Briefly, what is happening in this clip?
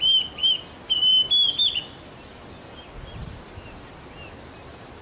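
Green cuckoo calling.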